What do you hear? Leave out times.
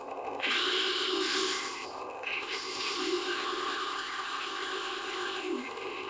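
Small electric motors of a Huina 1593 RC excavator whining in short runs, each run's pitch rising and falling as the toy's drives start and stop.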